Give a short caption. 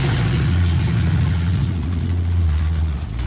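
Chevy pickup truck's engine heard from inside the cab, running as the truck drives slowly over grass and dirt tracks.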